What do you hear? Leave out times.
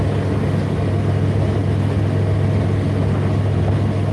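Indesit IDC8T3 condenser tumble dryer running mid-cycle: a steady low hum from the motor and turning drum.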